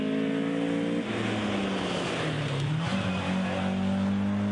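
Opel Kadett C race car's four-cylinder engine running at high revs as the car sweeps past through a bend. The pitch climbs, drops abruptly about a second in, then pulls on again at a lower, steadier pitch.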